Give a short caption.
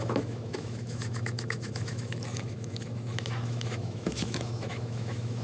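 Thin tissue paper rustling and crinkling as it is handled and laid onto a cardboard card, with a few sharp clicks over a steady low hum.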